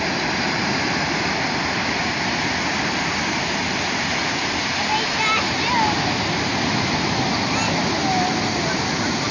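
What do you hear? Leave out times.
Ocean surf breaking on a sandy beach: a continuous rushing wash of waves that grows slightly louder over the stretch.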